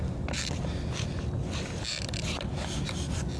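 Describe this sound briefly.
Skateboard on asphalt: a steady rumble of the wheels rolling, with many sharp clacks and knocks as the board hits the pavement and the rider's feet come on and off it during trick attempts.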